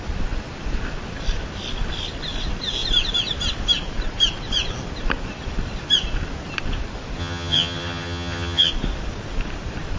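Small birds chirping: a quick run of chirps a couple of seconds in, then single chirps about once a second, over footsteps on a concrete path. A sharp click about five seconds in.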